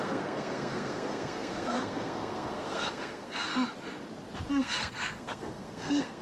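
A wounded man gasping and grunting in pain in several short breaths, over a steady rush of surf.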